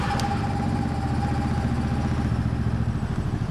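A 2009 Yamaha Rhino 700's single-cylinder engine starts, catching right at the beginning, and settles into a steady, evenly pulsing idle. It is the first run after a stator replacement.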